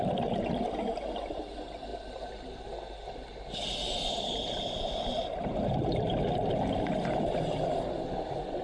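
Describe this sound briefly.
Open-circuit scuba regulator breathing underwater.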